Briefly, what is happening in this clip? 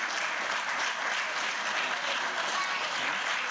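Audience applauding steadily, a dense patter of many hands clapping.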